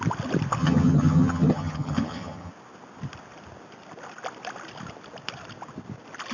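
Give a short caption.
River water sloshing and splashing around a wading angler, in uneven surges.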